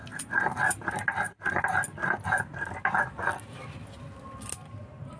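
Stainless steel bowl clinking and ringing under a quick run of knocks and scrapes as wet-ground semolina batter is scraped off a stone grinding slab into it. The knocking stops about three and a half seconds in, leaving soft handling noise and one sharp click.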